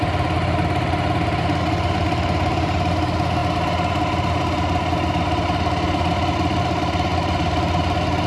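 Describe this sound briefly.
Homemade outboard built from a small 6 hp four-stroke engine driving through a three-wheeled motorcycle gearbox, running steadily at constant speed while pushing a fibreglass boat under way.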